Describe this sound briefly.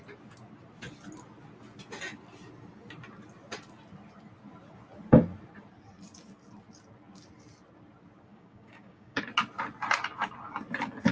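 Small hard objects being handled.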